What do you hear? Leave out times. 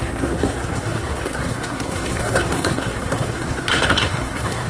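Ground beef, tomato and bean mixture simmering in a nonstick braiser, a steady soft bubbling.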